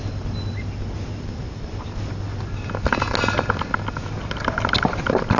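Knocks and clatter of a steel front receiver hitch being picked up and handled, with a sharp knock about three seconds in and the loudest clatter near the end; before that only a low steady hum.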